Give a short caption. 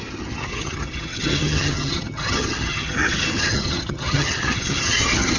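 Toy cars scraping and crackling over rough, rocky ground, with scattered small clicks and knocks.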